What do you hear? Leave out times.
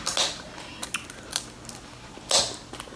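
Crab leg shells being cracked open at the table: a few sharp, irregular cracks and clicks.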